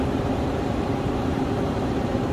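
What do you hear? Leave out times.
Steady cockpit noise of a Cessna Citation CJ4 business jet in flight on approach: an even drone of rushing air and its two rear-mounted Williams FJ44 turbofans, with a low hum under it and no change in pitch or level.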